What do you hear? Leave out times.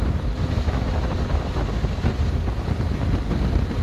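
BMW M2 Competition's twin-turbo straight-six driven hard on track, under heavy wind and road rumble.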